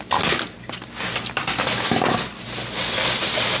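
Thin plastic shopping bag rustling and crinkling as it is handled and an item is pulled out of it, with a couple of sharp clicks in the first half-second.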